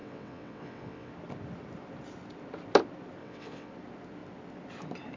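Hands handling and pressing a glued card album page flat, with faint rustling of paper and card. There is one sharp tap a little past halfway through.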